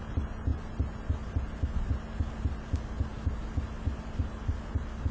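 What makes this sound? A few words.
thumping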